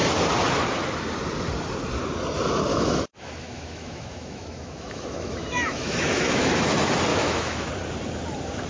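Sea waves washing onto a stony beach, swelling and fading twice, with a momentary dropout in the sound about a third of the way in.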